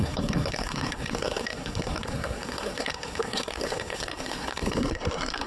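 Heavy downpour: a steady rushing hiss of rain with dense, irregular ticks of raindrops striking close to the microphone, and one louder thump about four and a half seconds in.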